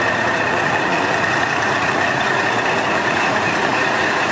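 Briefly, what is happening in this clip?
A JNR KiHa 12 diesel railcar's DMH17 diesel engine idling steadily at the platform.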